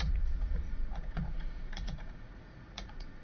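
Computer keyboard keys being pressed: a scattered run of separate keystroke clicks, with one louder thump about a third of half a second in, as a scale value is typed into 3D software.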